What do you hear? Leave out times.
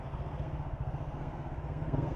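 Motorcycle engine running steadily at low speed in slow traffic, a fast even pulsing rumble.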